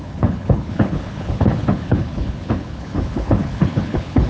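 Japanese aerial firework shells bursting in a rapid barrage: irregular booms and cracks about three a second, overlapping, with a steady low rumble underneath.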